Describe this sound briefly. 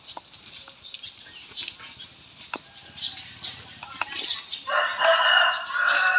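A cow tears and crops grass with soft, scattered crunching clicks.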